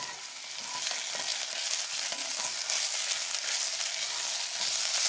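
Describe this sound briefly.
Chopped red onion sizzling loudly in hot olive oil in an enamelled cast-iron pot.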